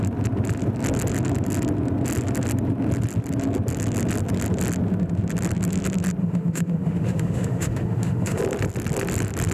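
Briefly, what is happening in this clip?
A road vehicle on the move: steady engine and road noise whose pitch drifts up and down as the speed changes, with frequent small clicks and rattles.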